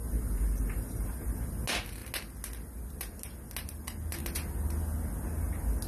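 A damp log burning in a log burner, sizzling as water boils out as froth from its end grain. One loud sharp pop comes about one and a half seconds in, followed by a quick run of smaller crackles, over a low steady rumble.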